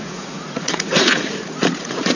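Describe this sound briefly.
Handling noise from a small bass and a vinyl fish-measuring mat across an angler's lap in a kayak.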